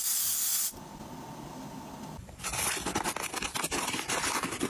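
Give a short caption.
Close-up handling noises of hands with plastic containers and a cardboard product box: quick runs of clicks, taps and scrapes.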